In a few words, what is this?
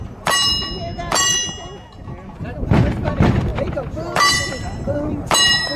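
steel target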